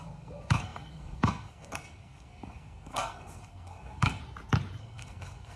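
Basketball bouncing on a concrete court: four sharp thuds in two pairs, one pair about a second in and another about four and a half seconds in.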